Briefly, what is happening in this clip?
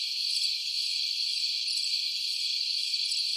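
Insects trilling in a steady, high-pitched, unbroken drone, with a fainter higher chirp repeating at a regular pace above it.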